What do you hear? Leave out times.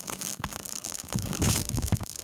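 Torrential rain pelting the river surface and the kayak, a dense steady hiss full of close drops ticking on the camera.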